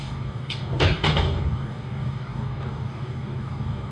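A short run of sharp knocks about a second in, one light tap, then the loudest clunk and a last knock just after, over a steady low hum.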